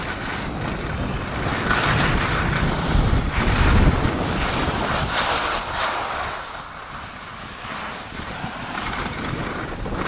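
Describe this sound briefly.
Wind rushing over the microphone of a camera moving fast down a ski slope, mixed with the scrape and hiss of edges carving on hard snow, swelling and fading with the turns.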